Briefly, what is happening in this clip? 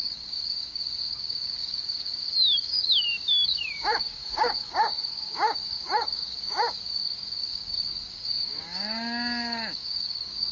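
Steady, high-pitched cricket chirring throughout.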